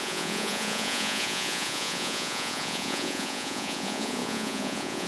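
Hot oil in a kadai sizzling steadily as wheat-flour snacks deep-fry, a constant frying hiss.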